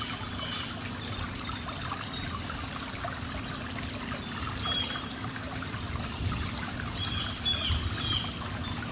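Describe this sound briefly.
Steady high trill of crickets, with river water trickling over stones beneath it and scattered short high chirps.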